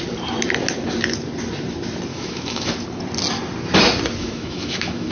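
Close-up eating noises: soft chewing and mouth sounds with scattered small clicks of handling, and one louder knock about three and a half seconds in.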